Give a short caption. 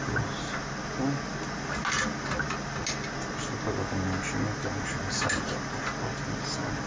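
Scattered sharp metallic clicks and taps of a screwdriver and parts against a steel amplifier chassis as it is screwed back together, over a steady background hiss.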